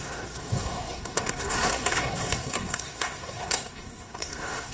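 Scattered light clicks and rustles at irregular intervals, over a low hall hum, while a person moves about a stage.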